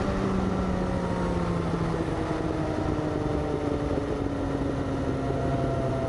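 Motorcycle engine with the throttle shut at the start, its note dropping in loudness and then falling slowly as the bike coasts down, under a steady rush of wind.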